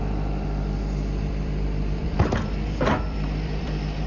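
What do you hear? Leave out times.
Excavator's diesel engine running steadily under load.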